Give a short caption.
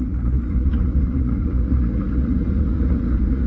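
Steady low rumble of wind buffeting a bike-mounted GoPro's microphone while cycling through city traffic, with the engines of vans and cars running close alongside.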